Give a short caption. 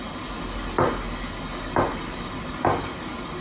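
A kitchen knife slicing a mini avocado on a wooden cutting board.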